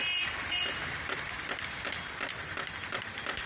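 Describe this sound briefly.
Cleaver chopping sticks of jeedi sugar candy into pieces on a wooden table.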